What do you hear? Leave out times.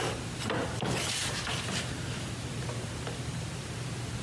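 Mat cutter's cutting head drawn along its rail, the blade slicing through mat board.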